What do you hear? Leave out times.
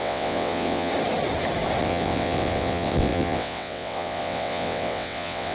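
Steady rain falling, an even hiss.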